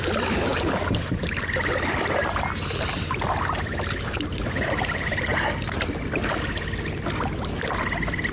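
Kayak paddle strokes through still pond water: the blades swishing and splashing, with a few light knocks.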